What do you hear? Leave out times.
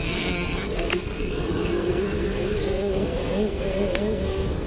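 Small youth motocross bike engine heard on board, revving hard with its pitch rising and falling again and again as the throttle opens and closes through the corners and straights, over a steady rush of wind noise. Other small motocross bikes run close by.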